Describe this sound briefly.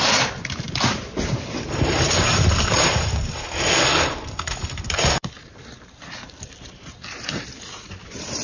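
Foamy sponges soaked in pine cleaner paste, squeezed by rubber-gloved hands: wet, squeaky squelching in repeated squeezes.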